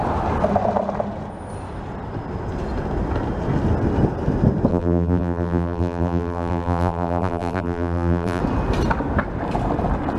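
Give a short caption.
Bombardier Flexity Outlook streetcars rolling slowly through an intersection on curved track.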